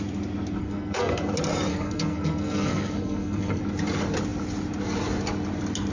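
A metal baking tray carrying a cake ring is slid onto the wire rack of an electric oven, rattling and clicking against the rack, with a sharp clank about a second in. A steady electrical hum runs underneath.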